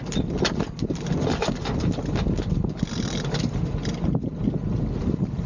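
Yacht winch ratcheting in a rapid run of clicks as a sail control line is hauled in, with a short rush of noise about three seconds in and a steady low wind-and-water rumble beneath.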